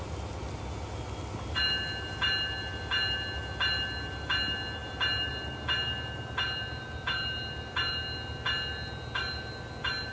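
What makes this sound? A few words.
locomotive bell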